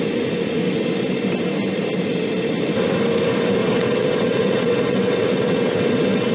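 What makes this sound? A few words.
machine roar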